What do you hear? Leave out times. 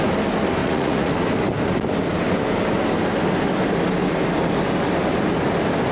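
Engines running steadily: an even, loud machinery noise with a low hum beneath it.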